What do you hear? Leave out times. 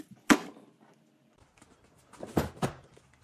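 Hand tools and small items being set down and handled on a plywood workbench: irregular sharp clacks and knocks, about a dozen.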